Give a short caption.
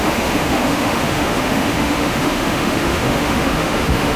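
Mountain waterfall: a steady, even rush of falling water.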